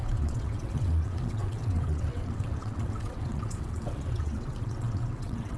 Avenue Duluth O, Montréal, QC, Canada - Santropol garden
Recorded with a H4n in stereo mode, take from the garden of the Santropol restaurant.
Drums from the Mont Royal.
Fountain in the garden.
Trafic.
People talking and passing by.
Dishes.